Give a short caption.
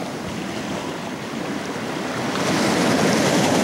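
Sea waves washing onto a chalk-pebble beach.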